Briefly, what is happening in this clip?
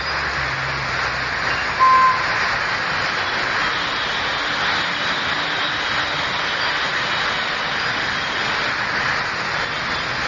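Heavy rain pouring in a steady hiss, with traffic wading through floodwater on the road.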